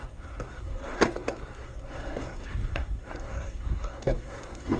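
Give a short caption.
Mountain bike riding down a rocky, muddy dirt singletrack: tyres rolling over dirt and stones with irregular knocks and rattles from the bike.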